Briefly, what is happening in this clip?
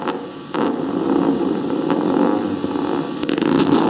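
Needle EMG loudspeaker playing myotonic discharges: a crackling buzz that swells and fades in repeated surges, the typical 'dive bomber' sound. It comes from a muscle at rest that should be electrically silent, and it is the sign of myotonia.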